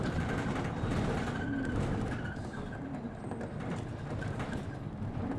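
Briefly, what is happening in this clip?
City bus running in traffic, heard from inside the cabin: engine and road noise, with the engine note rising and falling as the bus speeds up and eases off.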